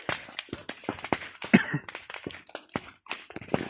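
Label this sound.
footsteps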